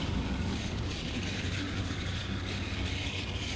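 Steady low rumble of a Ford Bronco towing a stripped lawn-tractor cart slowly along a paved road: engine hum mixed with tyre and wheel noise on the road surface. A hiss grows louder about one and a half seconds in.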